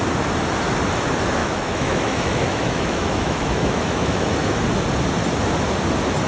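Ocean surf breaking and washing in: a steady, even roar of waves.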